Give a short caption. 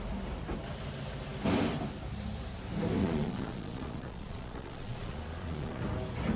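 Manitou telehandler's diesel engine running steadily.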